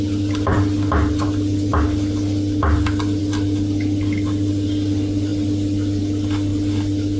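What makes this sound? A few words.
pH controller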